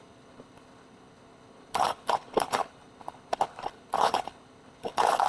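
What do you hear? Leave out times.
A Cyclone Boys magnetic skewb being turned rapidly in a solve: bursts of short plastic clacks.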